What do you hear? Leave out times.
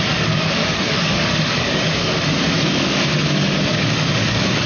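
N gauge model trains running on the layout: the steady whir of small locomotive motors and the rattle of wheels on the track.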